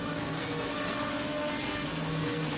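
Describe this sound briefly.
Two-head CNC mortising machine running: a steady machine hum, with a deeper tone that comes and goes several times and a few faint clicks.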